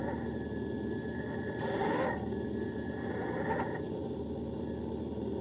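Radio-controlled off-road model's electric drivetrain running, a thin steady whine over a dense rumble, with louder bumps about two seconds in and again near four seconds.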